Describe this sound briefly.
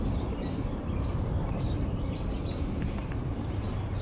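Small birds chirping in short, scattered calls over a steady low rumble.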